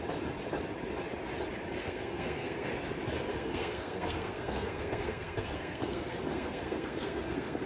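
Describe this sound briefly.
Freight train of rail tank wagons rolling past close by, wheels clicking over the rail joints over a steady rumble.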